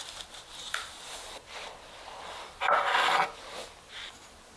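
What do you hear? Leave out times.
An onion rubbed back and forth over a metal hand grater into a glass bowl, making a long run of rapid, even rasping strokes.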